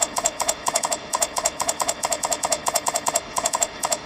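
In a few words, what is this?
computer mouse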